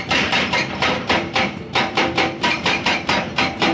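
Hydraulic breaker on an excavator arm hammering a rock face: rapid, even blows of the chisel into stone, about four a second.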